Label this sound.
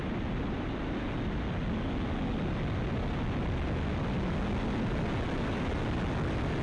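wind noise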